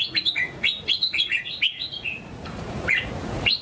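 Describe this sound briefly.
Young red-whiskered bulbul singing: short, bubbly chattering phrases one after another.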